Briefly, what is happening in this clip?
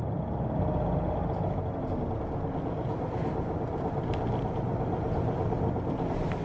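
Hino PDG-KV234N2 (Blue Ribbon II) city bus diesel engine idling steadily.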